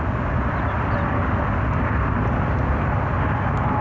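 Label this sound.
RC airplane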